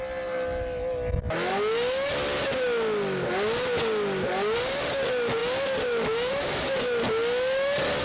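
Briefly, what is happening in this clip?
Ferrari F355's 3.5-litre V8 revved through an Armytrix performance exhaust.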